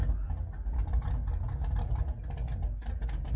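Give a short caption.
Hot rod's V8 engine idling through open headers and side-pipe exhaust, a steady pulsing rumble.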